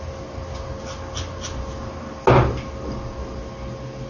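Small tools and parts being handled on a desk: a few faint ticks, then one sharp knock about two and a half seconds in.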